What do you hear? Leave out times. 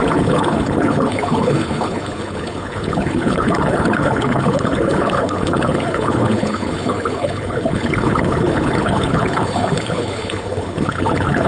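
Scuba regulator exhaust bubbles heard underwater.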